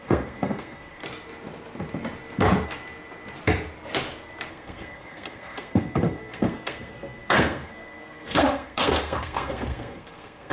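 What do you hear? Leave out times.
Wooden partition framing being wrenched apart and pulled down by hand.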